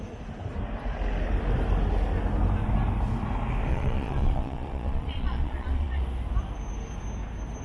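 Slow city traffic close by: car engines running in a queue, a steady low rumble that swells in the middle.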